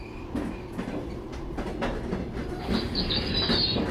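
A lone railway guard's van rolling along the track, its wheels clicking over the rail joints. It grows louder as it comes on, and a high metallic wheel squeal sets in about three seconds in.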